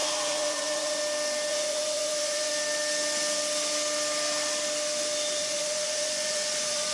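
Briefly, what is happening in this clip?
CNC router's spindle-driven circular saw blade running and cutting along a panel: a steady machine whine of several tones over a cutting hiss.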